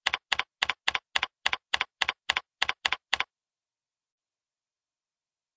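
Computer keyboard keystrokes at an even pace, about three and a half a second and some fifteen in all, stopping about three seconds in.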